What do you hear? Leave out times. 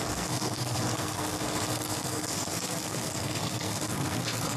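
Slices of white bread sizzling steadily as they toast in a hot, butter-greased frying pan.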